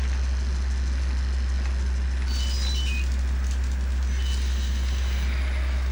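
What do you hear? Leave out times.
Self-balancing robot's motors running with a steady low hum.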